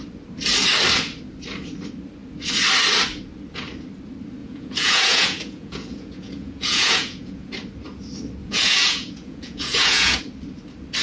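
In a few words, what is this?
knife cutting paper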